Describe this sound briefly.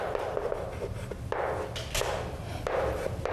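Chalk writing on a blackboard: an irregular run of sharp taps, with a light scratch between them, as each stroke of an equation is put down.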